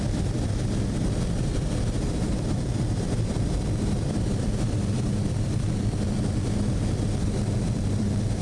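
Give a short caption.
Steady drone of a small amphibious floatplane's engine and propeller in cruise, heard inside the cabin: an even low hum that does not change.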